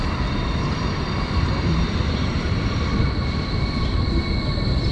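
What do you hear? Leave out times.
City street traffic: a steady low rumble with a constant high-pitched whine held throughout, typical of a vehicle running close by.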